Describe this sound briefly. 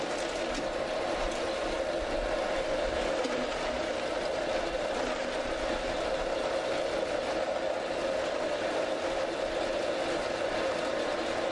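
AGR-CH250 multipurpose grass chopper running at a steady speed, its blades cutting vegetables and throwing the pieces into a plastic bag. It makes a loud, even mechanical hum that does not change.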